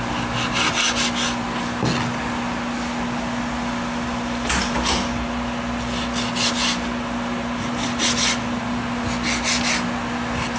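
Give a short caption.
Kitchen knife chopping marinated pork on a wooden cutting board: irregular knocks of the blade striking the board, in short runs, over a steady low hum.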